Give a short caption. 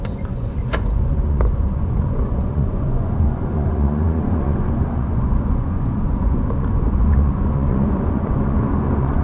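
Inside a car's cabin: the steady low rumble of the engine and tyres as the car drives along city streets.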